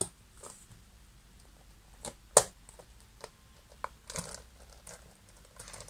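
Scattered small clicks, taps and brief rustles of a cardboard game spinner being handled as its pointer is pushed back onto the disc, the sharpest click a little before halfway.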